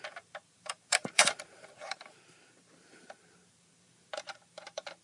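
Scattered sharp clicks and taps of hard plastic as a screw and screwdriver are fitted into the underside of a Lightning McQueen toy car model. There are a few clicks about half a second in and a quicker cluster near the end.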